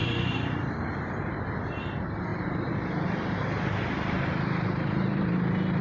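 Road traffic outdoors with a motor vehicle engine passing, growing louder toward the end.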